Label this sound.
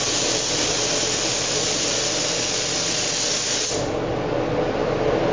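spray gun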